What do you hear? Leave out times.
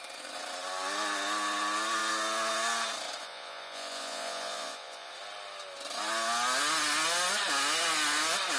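1996 Yamaha YZ125's single-cylinder two-stroke engine ridden hard off-road, its pitch repeatedly climbing under throttle and falling back off, over and over.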